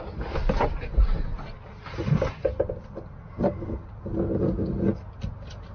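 Irregular knocks, clicks and rustles of someone kneeling and working on a wooden van floor while running a bead of sealant under its edge, with a brief hissy rustle about two and a half seconds in.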